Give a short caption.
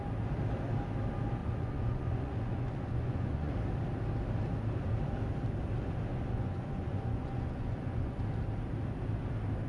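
Steady low rumble of motor vehicles.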